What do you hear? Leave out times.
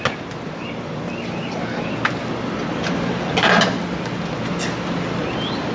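Outdoor ambience.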